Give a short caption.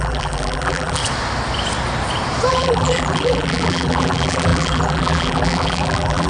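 Outdoor ambience: a steady low hum.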